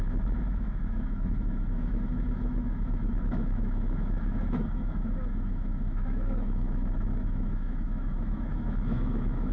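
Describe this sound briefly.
Large truck's engine running steadily at low speed, heard loud and deep from inside its cab while the truck is manoeuvred into its parking spot on a ferry's vehicle deck.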